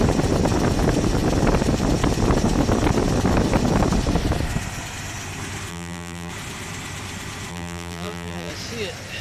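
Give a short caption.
Engine of a 1976 Chevy Blazer running with the air cleaner off, heard up close at the open Holley four-barrel carburetor.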